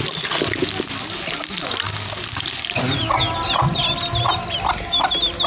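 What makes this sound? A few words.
hen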